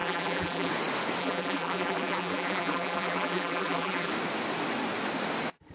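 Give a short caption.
Steady rush of a shallow, rocky mountain stream flowing over stones.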